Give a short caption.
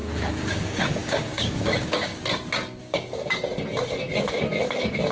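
Metal ladle and wok spatula rapidly clanging and scraping against a steel wok, with food sizzling in the hot oil.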